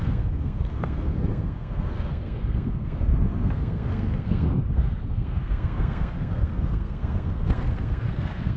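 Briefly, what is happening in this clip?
Wind buffeting the microphone of a moving action camera while skiing, with the hiss and scrape of skis on chalky, tracked snow.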